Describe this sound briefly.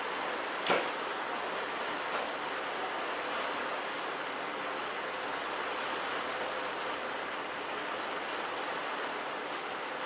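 Water rushing past a moving ferry's hull.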